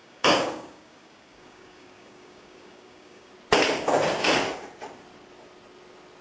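Pool balls clacking on a billiard table: one sharp crack about half a second in, then a quick run of four or five clacks about three and a half seconds in as the cue ball drives into a group of balls.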